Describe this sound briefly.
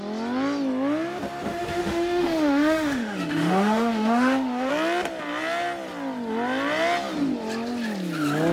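Straight-piped Audi R8 doing donuts.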